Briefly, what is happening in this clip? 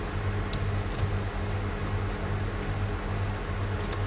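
About eight scattered light clicks of a computer mouse and keyboard over a steady low electrical hum.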